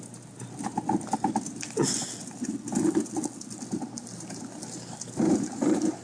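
Bicycle trailer loaded with a heavy file cabinet being towed over asphalt: irregular knocks and clatter from the trailer frame and its load, with a cluster of louder thuds near the end.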